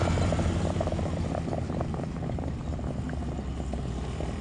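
A motorcycle engine runs steadily close by and fades as the race moves away. Over it comes a patter of sharp clicks from trotting horses' hooves and sulky wheels on a dirt track.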